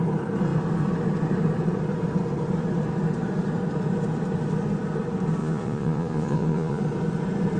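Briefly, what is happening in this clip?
Pit Boss grill running with its flame open: a steady low rumble and hum of the fire and grill. A few faint light clicks come in as cheese slices are laid on the patties.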